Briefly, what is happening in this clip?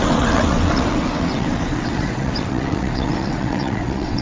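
Outdoor ambience.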